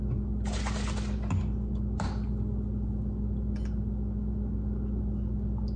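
A brief rustle, then two sharp clicks well under a second apart, from a plastic squeeze bottle and measuring spoon being handled while lemon juice is measured out. A faint steady low hum runs underneath.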